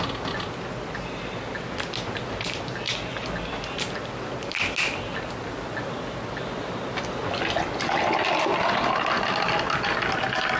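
A few sharp clicks, then coffee pouring into a plastic tumbler for about four seconds near the end.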